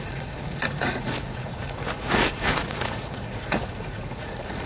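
Meat cleaver cutting cooked cow feet in a soup bowl: two sharp knocks about three seconds apart, with a softer noise between them.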